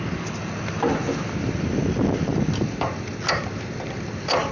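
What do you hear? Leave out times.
An engine running steadily in the background.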